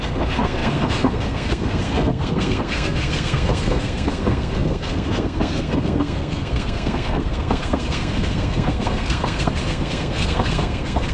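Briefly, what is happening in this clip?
Narrow-gauge railway carriage running along the track: a steady rumble with frequent clicks of the wheels over the rails.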